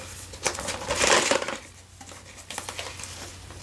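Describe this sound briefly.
Close-miked unboxing sounds: packaging crinkling and rustling, with frequent irregular taps and clicks of items being handled, over a steady low hum.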